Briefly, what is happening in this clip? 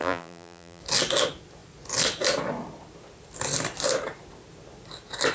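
Chef's knife cutting through celery stalks onto a plastic cutting board.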